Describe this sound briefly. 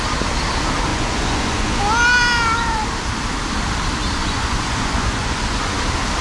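Two cats in a tense standoff.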